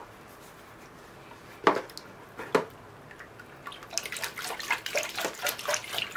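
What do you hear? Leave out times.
Water sloshing and splashing in a bucket as a spruce's root ball is dunked and swished by hand to wash the soil out of the roots.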